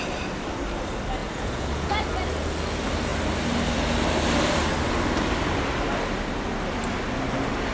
Schwanthalerstraße, München, Deutschland - Straßenecke Hauptbahnhofviertel München 2022
Bayern, Deutschland, 1 September 2022